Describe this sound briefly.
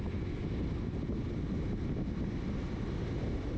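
Brixton motorcycle engine running under way, its note drifting slowly up and down with the throttle, over a steady rush of wind noise.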